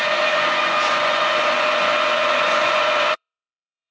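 A steady mechanical hum with hiss and a few steady tones, which cuts off suddenly about three and a half seconds in.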